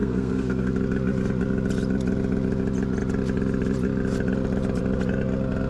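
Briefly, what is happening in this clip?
Polaris 850 Khaos snowmobile's two-stroke twin engine idling steadily.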